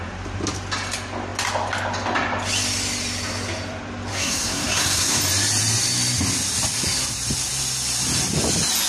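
Electric drill spinning up and boring a hole through a laminated wood cabinet door for a handle, its whine rising at the start and falling as it stops about four seconds later. A few knocks and clicks of handling come before it.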